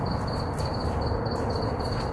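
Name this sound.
cricket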